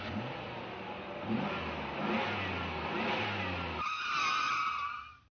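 Vehicle engine revving up several times in rising sweeps. It gives way about four seconds in to a steady higher tone with a hiss, then cuts off, leaving silence for the rest.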